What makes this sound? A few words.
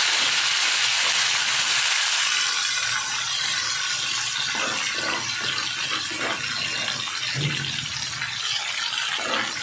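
water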